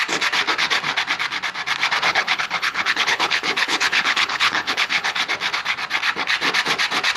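A rough stone rubbed by hand back and forth on wet sandpaper in quick, regular strokes, grinding off a white slurry of stone dust.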